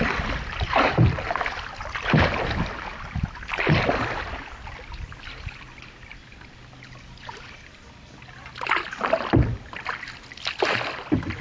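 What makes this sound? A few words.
boat paddle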